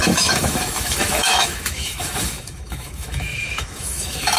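Plastic bags rustling and crinkling as hands rummage through bagged rubbish, with items knocking and clinking against each other in a few sharp bursts, the loudest about one and a half seconds in.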